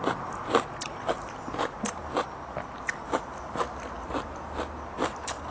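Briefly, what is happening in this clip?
Close-up eating sounds: biting into a whole raw radish and chewing crisp fresh vegetables.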